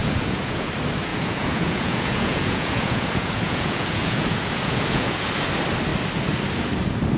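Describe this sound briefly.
Strong wind buffeting the microphone over the wash of small waves on a sandy shore.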